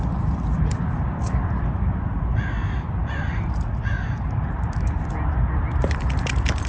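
A bird calling three times with short, harsh caws a little under a second apart, followed near the end by a quick cluster of light clicks.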